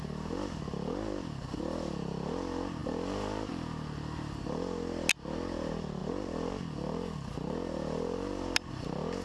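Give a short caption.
Dirt bike engine running under the rider.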